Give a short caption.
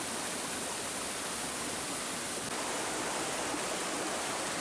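Water rushing and splashing over boulders in a rocky stream's small cascades and waterfall: a loud, steady rush whose tone shifts slightly a few times.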